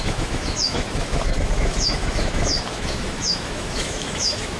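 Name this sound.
finches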